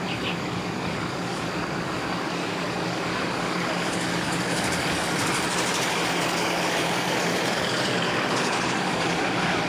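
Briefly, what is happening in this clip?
Steady low hum of heavy engine noise.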